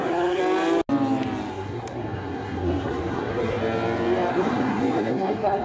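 MotoGP racing motorcycle engine at full throttle, its pitch climbing steadily, cut off abruptly about a second in. After that, racing motorcycle engines are heard again, dropping in pitch and then climbing once more as the bikes accelerate.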